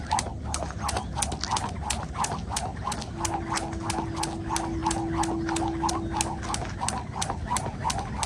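Skipping ropes slapping the ground in a quick, even rhythm of about three to four slaps a second.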